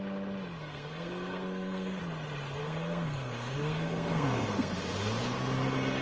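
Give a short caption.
Two-stroke outboard motor on an inflatable boat running at a steady speed.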